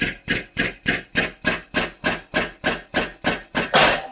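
Rapid hammer blows on a hex key used as a drift, knocking out a tight press-fit connecting-rod bolt from a Toyota 5E-FE engine. The sharp metal-on-metal taps come steadily at about four to five a second. A louder blow lands near the end and the hammering stops.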